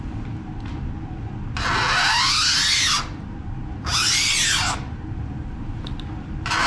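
A hand-held plastic-scoring knife drawn along a steel straightedge, scratching a groove into a clear acrylic sheet. Three strokes, about a second each, each with a pitch that slides as the blade moves.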